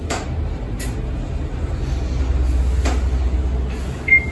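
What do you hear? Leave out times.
Schindler elevator car travelling upward.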